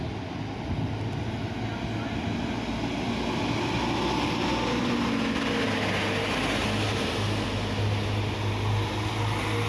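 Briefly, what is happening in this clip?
Diesel passenger trains at a station platform: a Class 195 diesel multiple unit comes in with its engine running while another train passes very close on the adjacent track.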